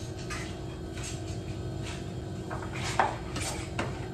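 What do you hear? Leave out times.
A serving utensil clinking and scraping against a frying pan and a plastic food container as pancit noodles are spooned into a lunchbox: several short clatters spread irregularly over a steady low hum.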